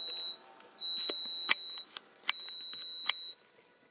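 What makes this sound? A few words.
stepper motor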